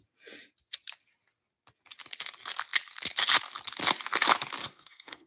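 Foil wrapper of an Upper Deck hockey card pack being torn open and crinkled by hand: a few light ticks, then a dense crackle lasting about three seconds from about two seconds in.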